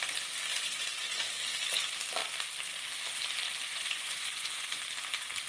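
Onions frying in hot mustard oil: a steady sizzling hiss with fine crackles.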